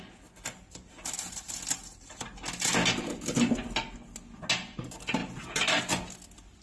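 Hands handling a light plastic microwave roller ring inside the oven cavity: irregular clicks and clatter of plastic against the cavity, with several stretches of rustling as the packing tape is pulled off.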